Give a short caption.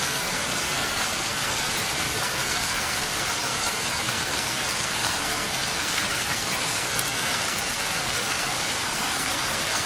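Steady rain falling: a dense, even hiss with no single drops standing out and no change in strength.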